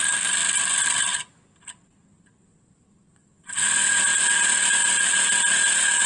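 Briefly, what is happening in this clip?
Miniature three-cylinder steam engine with Maudslay reversing gear running fast on steam: a steady high-pitched whir over a hiss.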